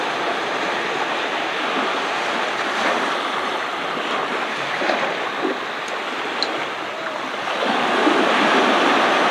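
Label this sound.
ocean waves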